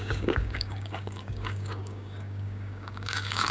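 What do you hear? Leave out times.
Biting into crunchy pan-fried vegetable dumplings and chewing them.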